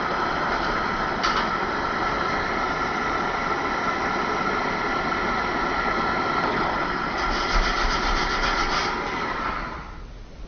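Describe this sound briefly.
Handheld gas blowtorch burning with a steady hiss as it heats the soft-soldered studs on a brass radiator shell to melt the solder.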